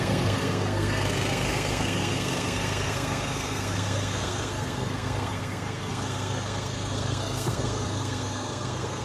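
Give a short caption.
Street traffic.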